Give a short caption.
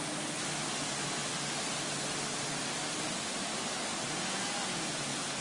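Large waterfall: a steady, unbroken rush of falling water.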